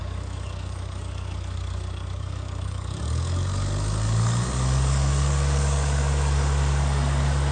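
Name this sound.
backhoe loader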